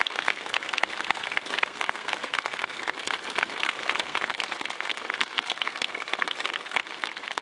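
Audience applauding: a dense, steady stream of many hands clapping, easing slightly near the end.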